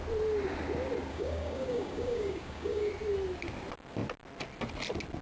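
A pigeon cooing, a run of short coos that each rise and fall, stopping about three seconds in. Then a few sharp clicks and knocks as the bare glass LCD panel is handled.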